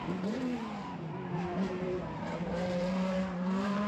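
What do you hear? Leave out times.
Several Turismo Carretera Bonaerense stock cars racing through a bend, their engines rising and falling in pitch as they come off and back on the throttle, with tyres squealing at times.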